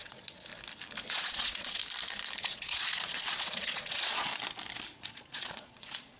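A Match Attax Extra booster packet's foil wrapper being torn open and crumpled by hand: a crackling rustle full of small clicks, loudest in the middle and dying away near the end.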